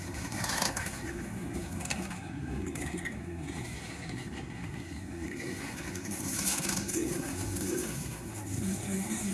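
Norfolk Southern freight train passing, its boxcars and lumber-laden centerbeam flatcars rolling by: a steady rumble of steel wheels on rail, with a few faint, brief squeals.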